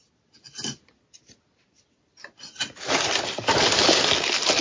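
Crumpled newspaper packing crinkling and rustling as hands dig through it in a cardboard parcel. There are a few soft clicks and rustles at first, then continuous loud crinkling from about three seconds in.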